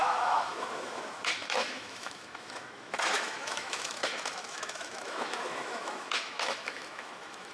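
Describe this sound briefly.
Skateboard tail pops and the board slapping down on concrete, sharp cracks coming in pairs several times, with wheels rolling on the pavement between them.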